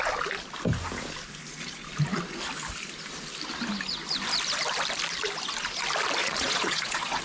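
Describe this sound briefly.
Canoe paddle strokes on a slow creek.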